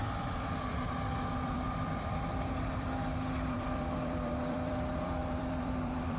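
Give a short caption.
John Deere S680 combine running while harvesting corn: a steady diesel engine drone with the whir of its threshing machinery.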